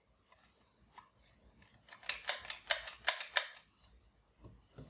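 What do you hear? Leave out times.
Thin plastic packaging crinkling and rustling as a toy bubble gun is unpacked, in three bouts, with scattered clicks and knocks of hard plastic parts and bottles being handled in between.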